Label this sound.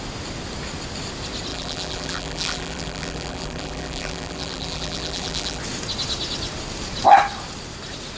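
dog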